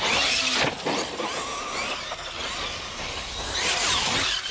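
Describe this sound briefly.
A 6S brushless RC buggy driven hard: its motor's high whine rises and falls again and again as it accelerates and lets off, over a steady rushing noise.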